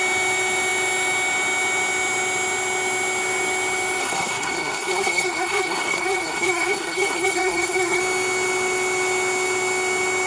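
Electric air-mattress pump running steadily as it deflates the mattress: an even motor hum with a high whine over it.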